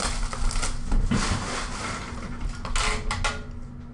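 A cardboard hockey card box being handled and turned on a counter: a run of light clicks and rustles, with a louder cluster of clicks about three seconds in.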